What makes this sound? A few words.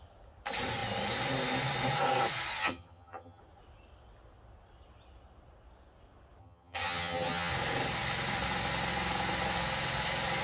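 drill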